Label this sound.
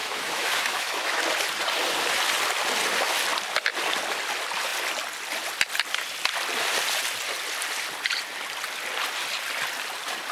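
creek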